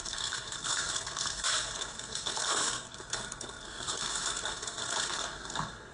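Plastic wrapper of an Upper Deck Ice trading card pack crinkling and crackling as it is torn open by hand, with a few sharp, louder crackles.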